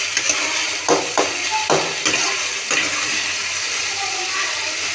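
Keema with boiled potato pieces sizzling steadily in hot oil in a metal kadhai. A metal spatula stirs it, with several sharp knocks and scrapes against the pan between about one and three seconds in.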